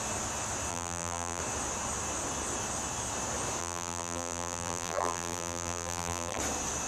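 Steady high-pitched insect chorus. About four and a half seconds in, one short animal call with a wavering pitch cuts through, followed by a faint click.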